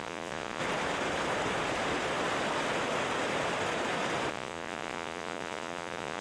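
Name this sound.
waterfall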